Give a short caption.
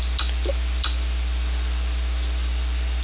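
Computer mouse clicking now and then, about eight sharp, irregularly spaced clicks, as chess pieces are moved on screen. A steady low electrical hum runs underneath.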